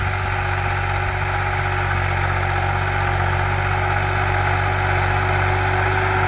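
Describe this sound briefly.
Massey Ferguson 260 tractor's four-cylinder diesel engine running steadily under load while pulling an eleven-tine cultivator, getting louder as the tractor comes closer.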